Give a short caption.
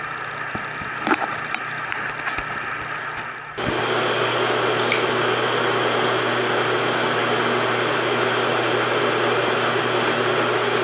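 A few small splashes and drips of bathwater around a wet cat held in a tub, over a steady hum.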